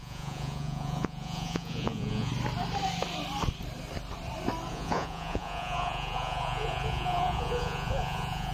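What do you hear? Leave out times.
Indistinct voices over a steady low hum, with occasional sharp clicks.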